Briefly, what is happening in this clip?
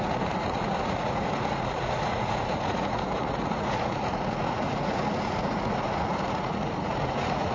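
Propane torch flame burning steadily against a soldered copper pipe joint, heating the old solder until it melts so the joint can be pulled apart.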